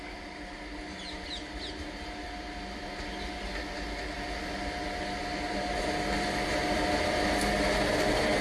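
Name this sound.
electric locomotive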